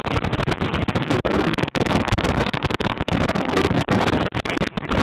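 Wind buffeting the phone's microphone: a loud, choppy rushing noise with brief dropouts.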